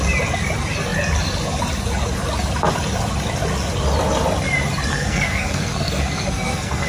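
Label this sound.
water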